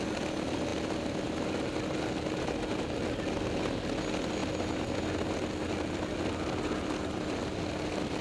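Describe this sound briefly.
KTM 990 SMT's V-twin with a LeoVince exhaust running steadily under way, over a constant rush of wind noise.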